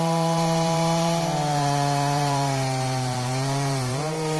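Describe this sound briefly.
Stihl MS 382 two-stroke chainsaw cutting into a wooden stump at high revs, its pitch sagging as the chain loads up in the cut and rising again as it frees, several times over.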